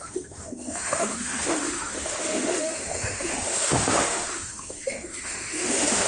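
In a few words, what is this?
water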